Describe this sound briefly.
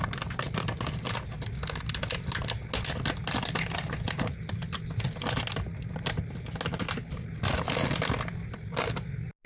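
Plastic flour bag crinkling and rustling in irregular crackles as hands work a rubber band around a plastic bottle neck fitted into its opening.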